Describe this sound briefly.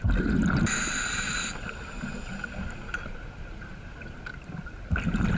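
Scuba diver breathing underwater through a regulator.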